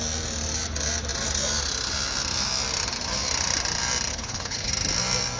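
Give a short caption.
Small motor of a concrete mixer converted into a ride-on motorbike, buzzing steadily as it drives along.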